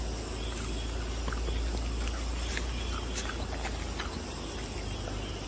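A dog chewing and tearing at grass, a scattering of faint soft clicks. Behind it, a steady high insect trill and a low rumble.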